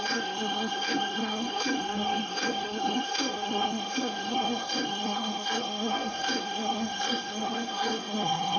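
OpenBuilds CNC router with a 2 hp silent spindle drilling rows of small holes in fibreboard: a steady spindle whine with a short plunge sound about every three-quarters of a second. Near the end the plunges stop and a steadier hum of the machine's motors takes over.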